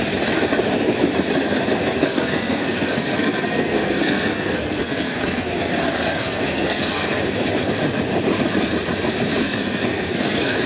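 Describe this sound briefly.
Coal train's hopper cars rolling past: a steady rumble and clacking of steel wheels on the rails that does not let up.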